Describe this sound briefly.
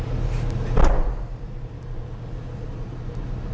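A steady low mechanical hum.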